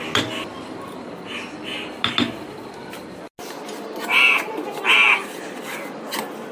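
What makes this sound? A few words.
crow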